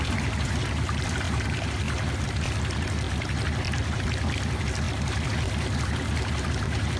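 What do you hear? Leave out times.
Water and sand poured from a plastic bucket onto a shaking table's riffled deck, with water running steadily over the deck. A steady low rumble sits underneath.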